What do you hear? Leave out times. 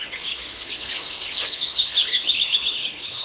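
Songbirds chirping and singing in quick repeated phrases.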